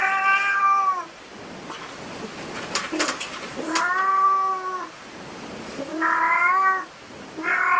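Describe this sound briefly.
A domestic cat meowing repeatedly.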